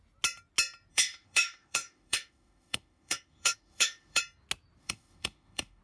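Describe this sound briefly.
Mallet blows driving a stainless-steel trampoline anchor peg into the ground, each strike ringing metallic. Five blows come first.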